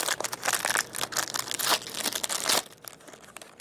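A foil trading card pack wrapper crinkling and crackling as it is handled and opened by hand. The rapid crackling lasts nearly three seconds, then dies down.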